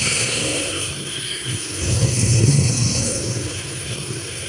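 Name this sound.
surgical drill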